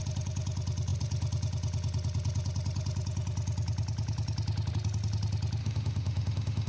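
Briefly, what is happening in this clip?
BSA C15's single-cylinder four-stroke engine running with no silencer, just after its first start following a rebuild.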